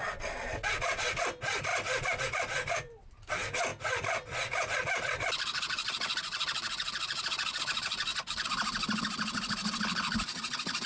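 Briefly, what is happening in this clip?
Hand-sawing into a timber beam with a wooden frame saw: fast back-and-forth strokes of the blade through the wood, stopping briefly a few times.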